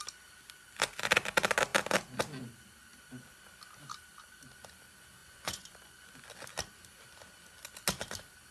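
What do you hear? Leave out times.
Upholstery staples being pried out of a wooden chair frame with a metal tool, with fabric and stuffing pulled loose.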